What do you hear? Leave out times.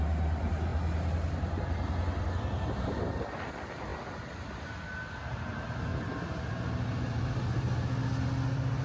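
Metra MP36PH-3S diesel locomotive pushing its commuter train away from the platform.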